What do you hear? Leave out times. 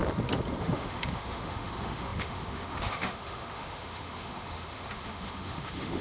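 Wind buffeting a handlebar-mounted camera's microphone on a moving bicycle.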